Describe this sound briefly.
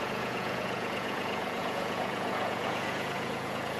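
Tractor engine running steadily at idle.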